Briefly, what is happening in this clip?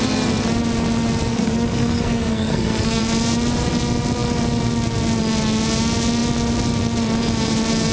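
DJI Phantom quadcopter's motors and propellers running close to the microphone on the drone, a steady buzzing hum whose pitch wavers slightly as it lifts off and climbs.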